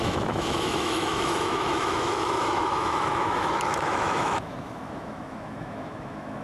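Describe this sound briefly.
Boeing 737-800's CFM56-7B turbofan engines at taxi power as the jet rolls close by: a loud steady jet rush with a high whine that slowly falls in pitch.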